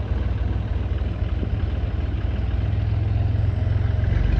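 Tractor engine running steadily with a low, fast-pulsing rumble, growing louder near the end.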